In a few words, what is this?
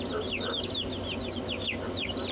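chick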